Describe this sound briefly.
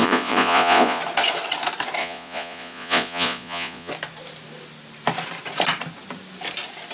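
Cardboard box and clear plastic packaging handled and pulled apart: scattered clicks, taps and crinkling rustles, busiest in two spells.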